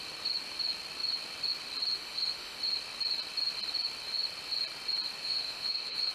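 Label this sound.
cricket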